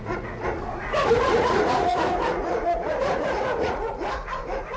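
Many dogs barking and yelping at once in a dense, overlapping chorus that gets louder about a second in.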